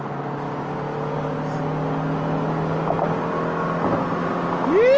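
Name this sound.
car engine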